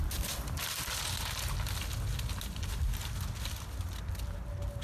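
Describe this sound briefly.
Belgian Malinois pushing through dry grass and a heap of cut branches while searching for a thrown ball.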